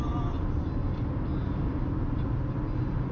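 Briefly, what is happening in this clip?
Steady low rumble of road and engine noise heard inside a moving car's cabin at highway speed.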